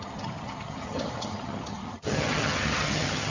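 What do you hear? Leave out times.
Wet fresh cheese curd and whey scooped from a steel vat with a plastic bowl and tipped into perforated metal moulds: splashing, sloshing and dripping, with small clatters of the bowl against the moulds.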